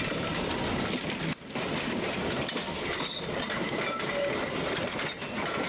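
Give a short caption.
A streetcar running along the track: a steady rumble of steel wheels on rail, with many knocks and clicks over the rail joints.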